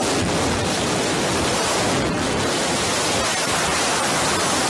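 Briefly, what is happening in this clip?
Loud, steady wind rushing over the microphone of a camera riding on a motorcycle at speed, with motorcycle and road noise underneath.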